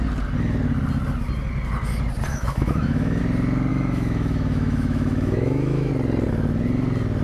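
Honda CRF1000L Africa Twin's parallel-twin engine running under way, its revs rising and falling several times as the throttle is worked, with a single sharp knock just under three seconds in.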